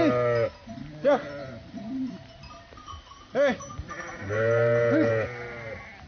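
Several sheep in a crowded flock bleating: a long wavering call at the start, a few short sharp bleats, and another long call past the middle.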